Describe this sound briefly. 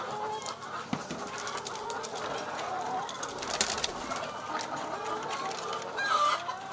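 A large flock of hens in a poultry house clucking all together in a steady chatter.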